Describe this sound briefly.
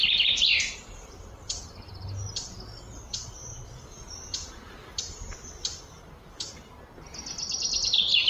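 Repeated high-pitched animal calls, wild birds or cicadas.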